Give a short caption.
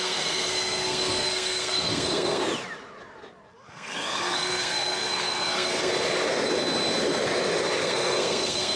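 Husqvarna battery-powered leaf blower running at full speed, a steady high whine over a rush of air.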